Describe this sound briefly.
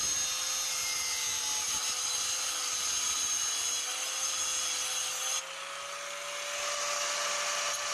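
Angle grinder cutting through a metal strut of a car seat frame, the motor's whine pulled down under load.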